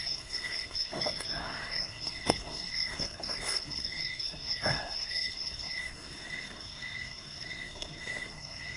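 Night insects calling, crickets among them: several overlapping chirps and trills. A fast high chirp of about four a second stops about two-thirds of the way through, while a lower chirp of about two a second carries on. A few rustles of gear being handled and one sharp tap about two seconds in.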